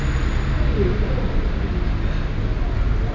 On the main street of the small village in the night. Cars and passengers passing by, a group of young men sitting and talking on the stairs to the old church. The sound of the 22.00 hour bell.
international village scapes - topographic field recordings and social ambiences